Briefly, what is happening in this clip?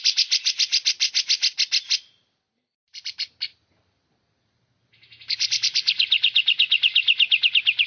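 A caged kapas tembak bulbul singing loud bursts of rapid, evenly repeated notes.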